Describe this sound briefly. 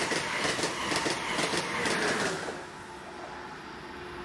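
Train passing close by at speed: a rush of wheel and air noise swells.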